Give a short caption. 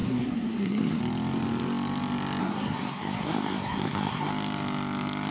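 ATV engines running and revving in repeated rises and falls in pitch.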